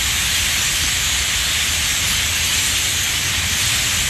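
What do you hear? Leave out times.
Massed chatter of a huge flock of blackbirds in the trees, so dense that it blends into a continuous hiss, with a handful of sharper single calls or clicks standing out. A steady low rumble runs underneath.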